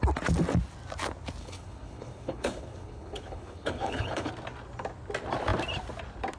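A few heavy thumps in the first second as the camera is handled and set down, then faint scattered clicks and knocks from someone working at the handle of a push lawnmower. No engine runs.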